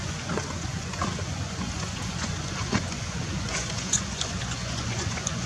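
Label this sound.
ambience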